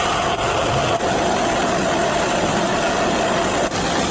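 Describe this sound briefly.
The small engine of a homemade bandsaw mill running steadily, with a steady whine over the engine.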